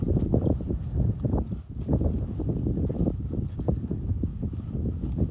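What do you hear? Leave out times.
Footsteps on sandy ground and brushing through dry sagebrush, uneven in pace, with wind on the microphone.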